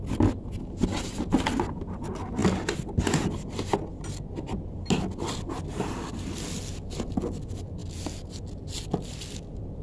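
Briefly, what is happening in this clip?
Cardboard packaging being handled: a busy run of scrapes, rubs and light knocks.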